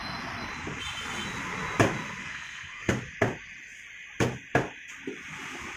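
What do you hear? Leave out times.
A long fish knife chopping through a parrotfish fillet onto a wooden log chopping block: about seven sharp knocks, several coming in quick pairs, over steady background noise.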